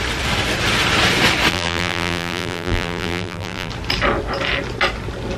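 Plastic packaging wrap crinkling and rustling as it is handled and pulled off furniture parts, fading after about two seconds into a few light taps and clicks, with one sharper click near the end.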